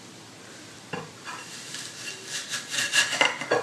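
Metal apple corer being pushed and twisted into a raw apple on a china plate: a sharp click about a second in, then crunching scrapes through the fruit and a couple more sharp clicks near the end.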